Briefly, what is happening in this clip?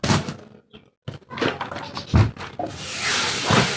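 Straw hand broom sweeping over a bedsheet.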